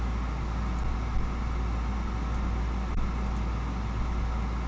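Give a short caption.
Steady low hum of room background noise, with a few faint clicks and light knocks.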